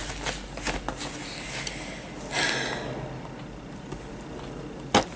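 A taped cardboard kit box being handled and worked open: faint rustling, a short scraping hiss about two and a half seconds in, and two sharp knocks near the end.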